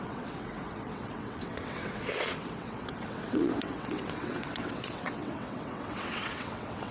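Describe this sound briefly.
Insects chirping.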